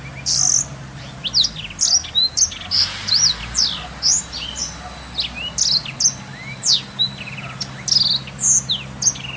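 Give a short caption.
A black-throated canary (blackthroat) singing without pause: a fast run of high, sharp chirps and trills.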